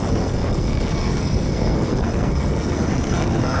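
Fighter jet engines running at high power close by, a loud, unbroken roar that nearly overloads the recording.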